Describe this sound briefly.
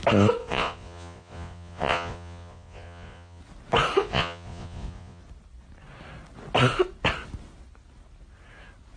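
Boston terrier coughing in about eight short, sharp bursts, several in quick pairs.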